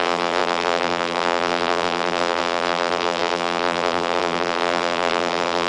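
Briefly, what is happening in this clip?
Steady, even rushing noise inside the cabin of a moving car, picked up by a dashcam microphone: road and tyre noise with no engine note standing out.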